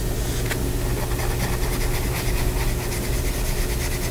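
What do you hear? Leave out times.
Water brush pen stroked back and forth over watercolour-pencil shading on colouring-book paper, making a soft, repeated scratchy swishing.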